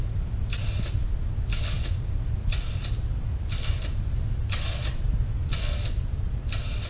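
Meccano-built electromechanical nixie clock mechanism stepping once a second, a short rasping click at each step, over a steady low hum.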